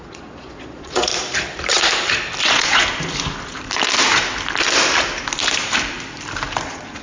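Hands squeezing and kneading a large mass of glossy slime, making dense runs of clicks and pops as trapped air is squeezed out, starting about a second in.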